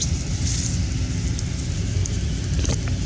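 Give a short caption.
Steady low rumble of wind buffeting the microphone.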